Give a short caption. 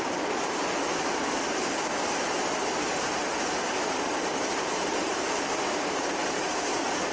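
Water streaming down a swimming-pool slide and splashing into the pool: a steady rushing.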